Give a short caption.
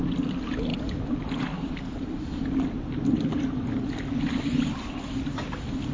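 A small silverfish splashing and thrashing at the water's surface as it is drawn into a landing net, with repeated short splashes and water dripping off the net. A steady low rumble lies underneath.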